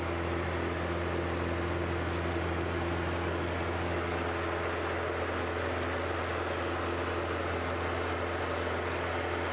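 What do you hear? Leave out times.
Diamond Star single-engine light aircraft's engine and propeller running steadily, heard inside the cockpit: a deep, even hum with a few steady higher tones above it.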